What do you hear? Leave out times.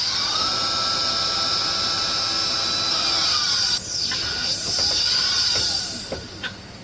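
Motorised GoTo telescope mount slewing.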